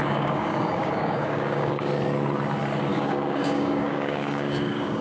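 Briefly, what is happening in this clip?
MBB Bo 105P helicopter flying a display overhead, its rotor and twin turboshaft engines heard as a steady drone.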